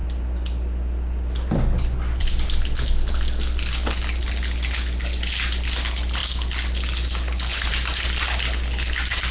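A trading card pack's foil wrapper being torn open and crumpled by hand: a soft knock about two seconds in, then steady crinkling and tearing.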